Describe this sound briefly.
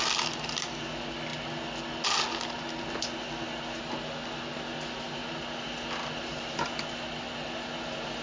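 Steady hum of a running machine.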